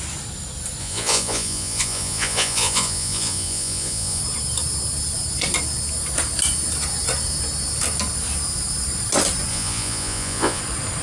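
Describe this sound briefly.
Scattered clicks and taps of electrical conductors being worked into a metal generator inlet box, in small clusters, over a steady high-pitched chorus of insects.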